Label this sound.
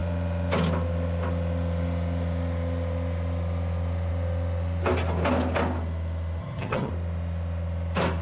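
track loader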